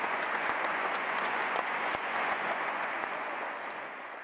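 Audience applauding: dense, even clapping that dies away near the end.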